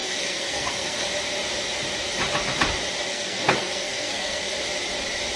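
Four light knocks of metal baking trays set against each other as an upside-down tray is laid over the bread pan to turn the loaf out, over a steady background hiss.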